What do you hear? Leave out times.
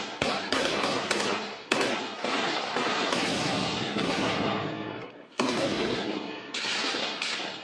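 Small-arms gunfire echoing along a city street: a run of sharp shots, each with a long fading echo.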